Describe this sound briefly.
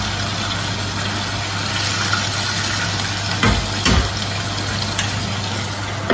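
Salmon fillets frying in a nonstick pan with a steady sizzle.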